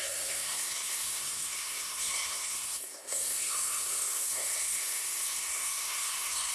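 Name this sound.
angle grinder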